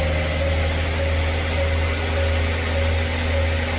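Diesel engine of a standing KiHa 48 railcar idling: a steady low hum with a slight regular throb.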